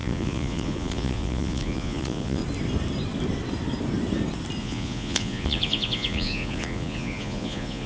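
Outdoor ambience: scattered bird chirps over a low, steady rumble, with a sharp click a little past halfway and, right after it, a quick trill of about eight rapid notes.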